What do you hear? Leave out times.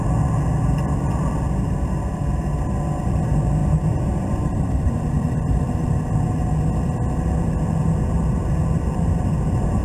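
Inside the cabin of a BMW Z3 coupe driven hard on a race track: the straight-six engine runs loud and steady under load, mixed with heavy road and tyre rumble. There are a few small knocks along the way.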